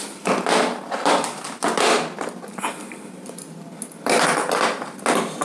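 Plastic modular electrical switches being picked up and handled on a table: a string of short clattering, rustling handling noises, the loudest two coming about four and five seconds in.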